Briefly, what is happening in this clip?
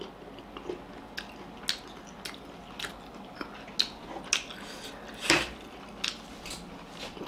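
Forks clicking and scraping on plates, mixed with close-up chewing and biting of steamed momo dumplings. The clicks come at irregular intervals.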